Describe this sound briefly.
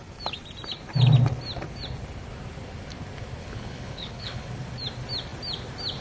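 Baby chicks peeping: short, high cheeps that drop in pitch, coming in quick runs of three to six with pauses between. A few soft knocks are heard among them.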